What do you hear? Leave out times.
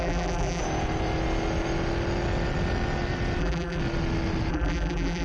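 S5000 open-wheel race car's 5.0-litre Ford V8 heard from the cockpit, pulling steadily in one gear.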